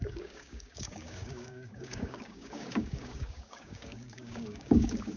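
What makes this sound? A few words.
singing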